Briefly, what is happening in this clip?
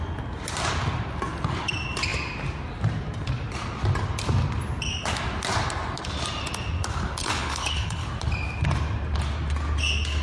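Badminton rally: rackets repeatedly striking the shuttlecock in sharp cracks, with sneakers squeaking and feet thudding on a wooden gym floor, several short squeaks through the rally.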